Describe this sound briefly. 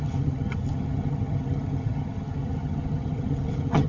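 Steady low mechanical hum.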